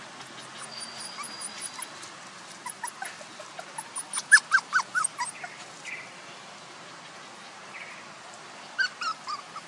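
Puppies whimpering and yipping: a quick run of short cries about two and a half to five and a half seconds in, then a shorter burst of cries near the end.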